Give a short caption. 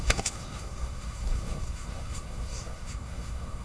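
Hockey cards handled with a few faint clicks.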